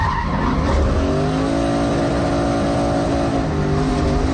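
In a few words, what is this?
race car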